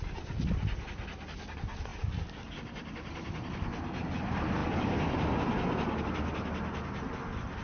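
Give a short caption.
A dog panting with its mouth open.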